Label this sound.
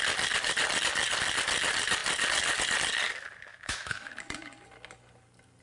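cocktail shaker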